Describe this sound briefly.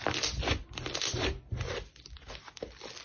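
Hands pressing, kneading, folding and stretching crunchy foam-bead slime.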